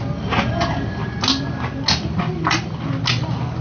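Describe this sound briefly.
Close-miked mouth sounds of someone eating crisp fried food.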